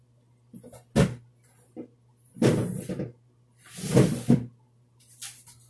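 Handling and rummaging noises: a sharp knock about a second in, a small click, then two longer scraping, rustling noises around three and four seconds in, over a steady low hum.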